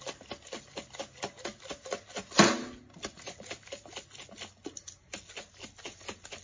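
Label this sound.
shaken jar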